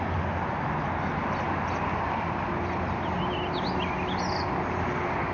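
A few short, high bird chirps about halfway through, over a steady, even outdoor noise.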